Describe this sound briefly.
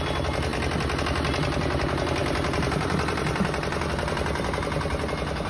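A long string of firecrackers going off in a rapid, continuous crackle of small bangs.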